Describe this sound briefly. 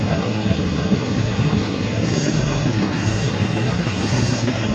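Norfolk Southern intermodal train's cars rolling past: a steady rumble of steel wheels on rail.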